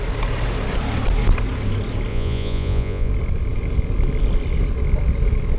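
Wind rushing on the microphone of a moving bicycle, with road traffic.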